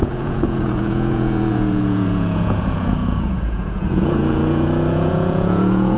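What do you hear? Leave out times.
Yamaha R1's crossplane inline-four engine accelerating hard through the gears. Its pitch climbs.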